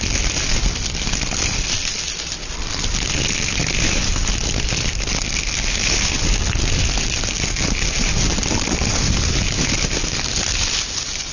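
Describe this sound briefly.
Fresh pine branches rustling as their needles are brushed and rubbed right against the microphones.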